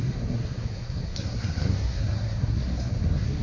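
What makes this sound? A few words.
motorcycle engine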